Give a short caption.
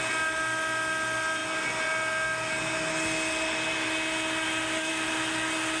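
Onefinity CNC machine carving wood with a 60-degree V-bit in a Makita trim router: the router's steady motor whine over the hiss of the dust-extraction suction drawing through the dust boot.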